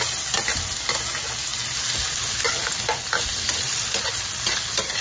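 Shrimp and chopped garlic sizzling in hot oil in a frying pan, stirred with a metal spoon that scrapes and knocks against the pan about once a second.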